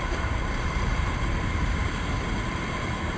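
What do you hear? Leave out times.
Steady, loud drone of a jump plane's engine and airflow heard inside the cabin.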